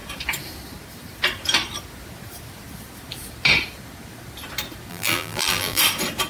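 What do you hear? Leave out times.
Ratchet wrench clicking in quick runs of strokes as bolts on a steel press frame are tightened.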